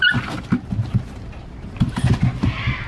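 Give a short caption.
A small puppy giving a few short, high-pitched yips as it scrabbles in a bin lined with a plastic garbage bag, the plastic rustling and knocking under its paws.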